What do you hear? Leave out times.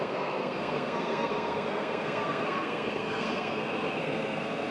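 Steady crowd murmur filling a large exhibition hall: many voices blending into a dense, even background noise.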